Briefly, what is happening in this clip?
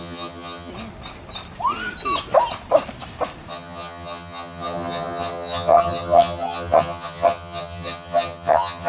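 K9 dog whining in short high-pitched yelps while gripping a bite suit.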